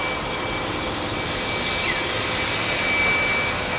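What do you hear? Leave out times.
Steam locomotive 5917, a NSW 59 class 2-8-2, standing and simmering: a steady hiss and hum with a thin, steady high whine over it.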